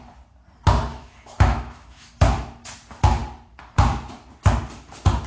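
A basketball being dribbled on a concrete floor. It bounces steadily about eight times, each bounce a sharp thud with a short ring after it, and the bounces come a little quicker near the end.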